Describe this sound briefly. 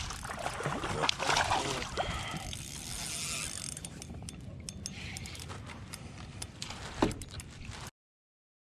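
Fishing reel being cranked with ratcheting mechanical clicks and rod-handling knocks while a hooked bass is played on a bent rod.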